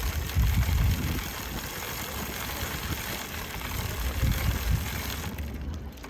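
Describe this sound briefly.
Wind buffeting the microphone in irregular gusts over a steady rushing hiss.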